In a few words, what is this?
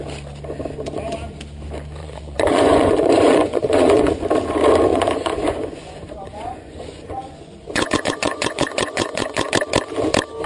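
paintball marker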